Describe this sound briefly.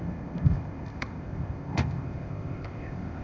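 Steady road and engine rumble heard inside a car's cabin while driving at highway speed.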